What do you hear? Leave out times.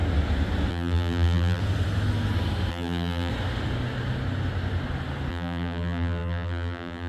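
Motor vehicle engine and road noise, a steady low rumble.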